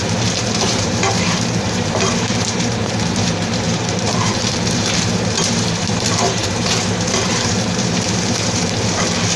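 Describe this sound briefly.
Fried rice with beef and broccoli sizzling in a frying pan while a spatula stirs and tosses it, with frequent short clicks and scrapes of the spatula against the pan.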